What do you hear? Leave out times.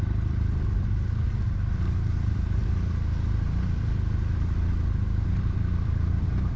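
BMW F800GT motorcycle's parallel-twin engine running at a steady pace under way.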